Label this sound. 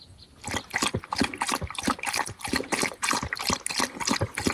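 water splashing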